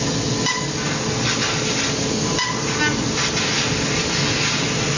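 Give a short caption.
A 12 kW fiber laser cutting head slicing 8 mm carbon steel plate: a steady hiss of the assist-gas jet and sizzling molten metal, with a low steady tone underneath.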